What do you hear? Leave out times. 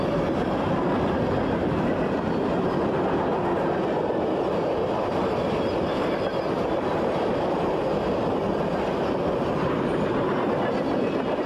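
VIA Rail LRC passenger coaches rolling steadily past at a level crossing, with a continuous rumble and wheel clatter on the rails.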